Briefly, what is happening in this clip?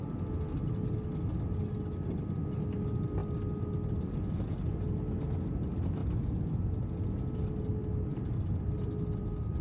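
Airbus A320 cabin noise during final approach and landing: a steady rush of jet engines and airflow with a constant hum of tones.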